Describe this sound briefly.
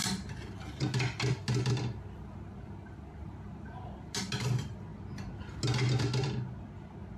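Metal spatula scraping and clanking against a stainless steel wok as stir-fried chicken and bell pepper are scooped out onto a plate, in irregular bursts of clatter.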